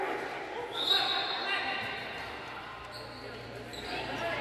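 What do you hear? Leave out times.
Futsal ball thudding as it is kicked and bounces on the hard court, with players shouting to each other.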